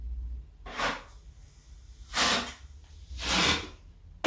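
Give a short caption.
Metal putty knife scraping across a wall, spreading a thin skim coat of wet joint compound.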